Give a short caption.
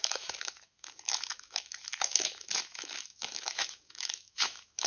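Thin plastic piping bag crinkling and crackling as it is squeezed and peeled away from soft clay.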